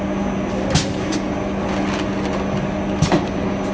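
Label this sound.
plastic containers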